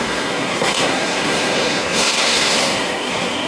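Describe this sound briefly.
Steady electrical hum and buzz on an old film soundtrack.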